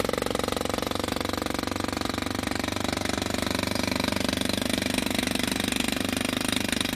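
Corded electric jackhammer breaking up a concrete driveway, hammering steadily with rapid blows, then stopping just before the end.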